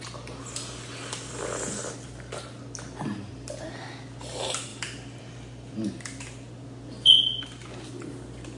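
People eating at a table: faint chewing, swallowing and breathing sounds with small clicks over a steady low hum, and one short, sharp high-pitched squeak about seven seconds in.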